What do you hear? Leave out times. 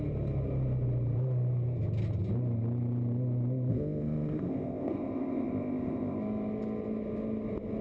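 Citroën saloon race car's engine under racing load, heard from inside the cockpit over steady road and wind noise.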